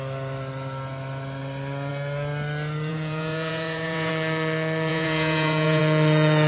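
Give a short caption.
RC model airplane's motor and propeller running steadily in flight. Its pitch and loudness swell and fade as it makes repeated passes.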